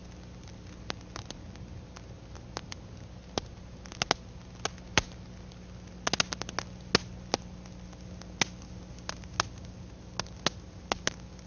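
Wood fire in a wood-burning stove crackling, with irregular sharp pops, a quick cluster of them about halfway through, over a faint steady hum.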